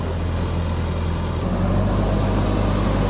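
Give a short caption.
JCB backhoe loader's diesel engine running steadily as the machine works.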